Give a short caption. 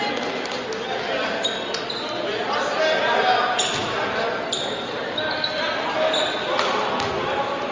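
Basketball being dribbled on a hardwood gym floor, with the crowd's chatter and players' voices in the gymnasium throughout.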